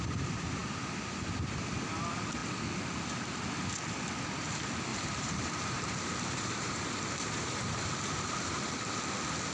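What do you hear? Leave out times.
Brown floodwater rushing across a submerged road and spilling over its edge: a loud, steady rush of flowing water.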